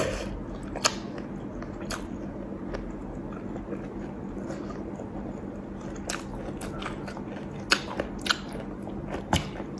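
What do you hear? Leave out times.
Close-up eating sounds of a person chewing and sucking the meat of small sea snails and sauce-dipped cabbage.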